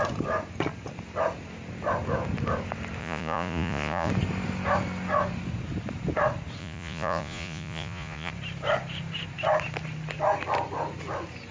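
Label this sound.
dog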